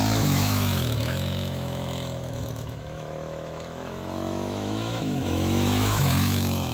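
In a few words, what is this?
motorcycle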